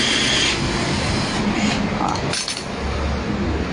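Cordless drill-driver running briefly as it backs a screw out of a manual washing machine's plastic casing; it stops under a second in. Then light clicks, a short rattle and rubbing as the screw and panel are handled.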